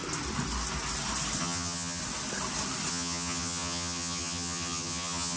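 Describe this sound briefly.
Shower water running.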